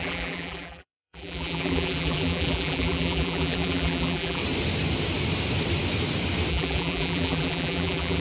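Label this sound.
waterfall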